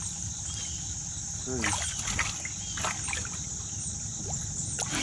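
Water splashing as a small hooked crappie is played at the surface beside the boat, with a brief sharp splash right at the start. A steady high-pitched insect drone runs underneath.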